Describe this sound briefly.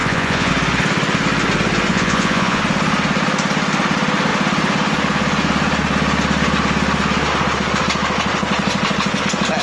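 Small Firman stationary engine running steadily, driving a rice thresher's spinning drum and winnowing fan through belts.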